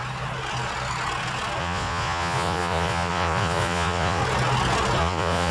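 John Deere 1032 snowblower with a modified 16 hp engine running steadily under load while throwing snow, growing louder as it comes closer.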